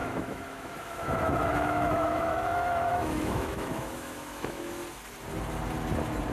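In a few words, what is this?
car engine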